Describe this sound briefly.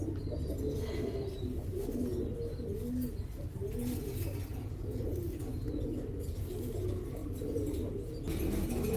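Domestic pigeons cooing continuously, several birds' low rising-and-falling coos overlapping, over a steady low hum.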